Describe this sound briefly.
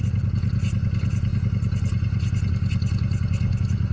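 Motorcycle engine running steadily as it rides along a dirt track, a low, fast pulsing note, with scattered light ticks and rattles.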